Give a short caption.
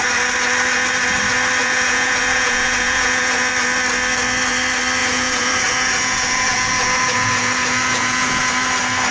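Small LEGO electric motor running steadily, driving the plastic gears and chain of a LEGO Technic lift: a constant motor whine with a fine, fast chatter of plastic gear teeth.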